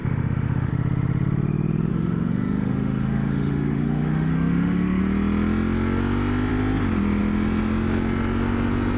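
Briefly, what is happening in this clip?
Ducati Streetfighter V4's 1103 cc V4 engine accelerating hard from a stop.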